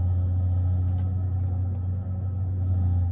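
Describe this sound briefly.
A loud, steady, low engine drone with a dense stack of overtones.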